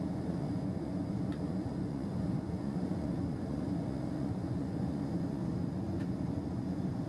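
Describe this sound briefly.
Steady, even jet engine and airflow noise inside a Boeing 767-300ER cabin in flight, heard from a window seat beside the engine: a constant deep rumble.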